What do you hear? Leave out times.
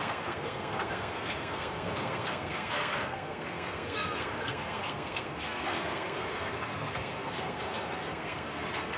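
Empty coal hopper wagons rolling past in a steady stream: a continuous rumble of steel wheels on rail, with frequent clicks and clatter from the wheels and rail joints.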